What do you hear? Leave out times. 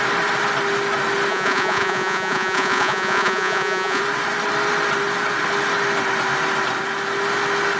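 Optimum G2.1 commercial-grade blender running at speed 6, grinding roasted nuts into nut butter: a loud, steady motor whine with a constant hum.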